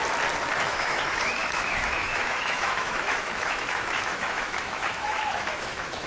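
Audience applauding, a dense patter of many hands clapping that slowly fades away toward the end.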